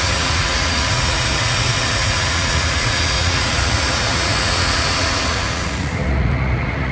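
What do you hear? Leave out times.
Steady loud hiss and hum of running blast room machinery.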